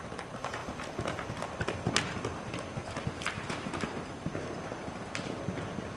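Hoofbeats of a ridden Welsh pony moving over soft dirt-and-sand arena footing: a run of short, uneven thuds and clicks.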